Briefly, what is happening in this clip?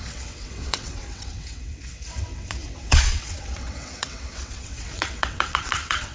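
Hard plastic phone case and belt-clip holster being handled: clicks, snaps and scrapes as the shelled Galaxy Z Flip 4 is pushed into and worked out of the holster, in short runs of rapid clicks.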